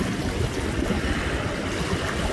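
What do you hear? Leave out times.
Small sea waves washing over a shallow sandy shore in a steady, continuous wash, with wind rumbling on the microphone.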